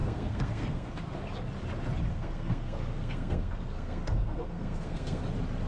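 Steady low rumble aboard a fishing boat trolling under way, with wind buffeting the microphone and a few light knocks.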